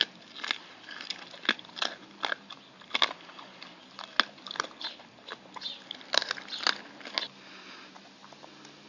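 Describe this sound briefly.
Dog chewing raw rabbit ears.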